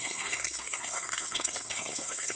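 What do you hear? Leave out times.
Atta-and-suji pua deep-frying in hot oil in a kadhai: a steady sizzle with dense small crackles.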